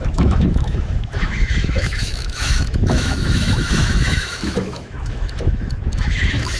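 Spinning reel being cranked under the load of a hooked fish, its gears whirring, with wind buffeting the microphone.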